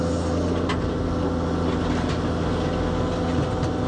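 Excavator diesel engine running steadily under working load, heard from inside the operator's cab, with a few light clicks over the top.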